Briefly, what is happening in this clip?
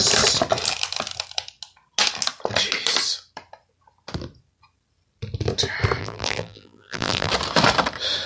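Hard plastic being handled close to the microphone: irregular clusters of sharp clicks, cracks and knocks.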